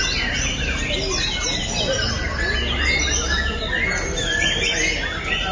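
Many caged white-rumped shamas (murai batu) singing at once in competition, their loud whistled phrases and chirps overlapping without a break.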